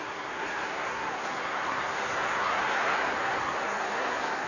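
Steady rushing outdoor noise of wind in the trees and a distant approaching train, swelling about three seconds in. A few faint high bird chirps sound over it.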